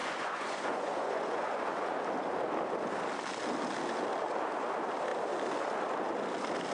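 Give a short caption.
Skis rushing and scraping over hard-packed groomed snow on a downhill run, with wind buffeting the microphone and crackling through the noise.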